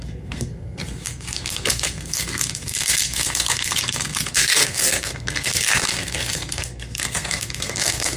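Foil wrapper of a Magic: The Gathering booster pack crinkling and tearing as it is opened by hand, a dense crackle that builds from about half a second in and runs on until just before the end.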